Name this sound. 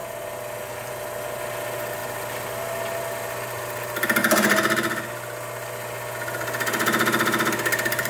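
lathe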